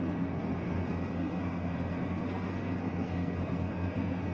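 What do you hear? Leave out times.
Yanmar YH850 combine harvester running in a rice field: its diesel engine and the cutting and threshing machinery run together.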